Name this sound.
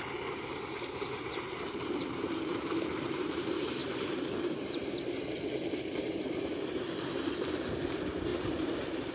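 gushing water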